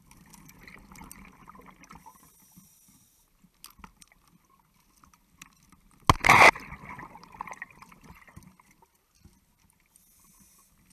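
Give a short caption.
Underwater sound of a scuba diver breathing on a regulator.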